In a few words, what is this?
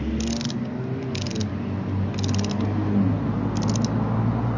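torque wrench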